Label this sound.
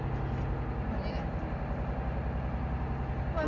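boat engine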